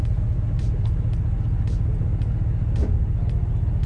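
Tow vehicle's engine idling with a steady low rumble, with a few faint ticks scattered over it.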